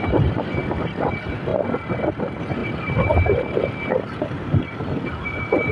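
A motor vehicle moving along a road, heard from on board: engine and road noise with irregular gusts, and a steady high-pitched whine over it.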